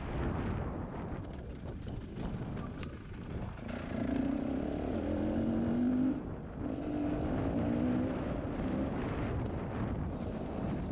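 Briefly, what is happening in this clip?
Dirt bike engine running under the rider, its pitch rising and falling again and again as the throttle is opened and closed along the trail, with short let-offs now and then.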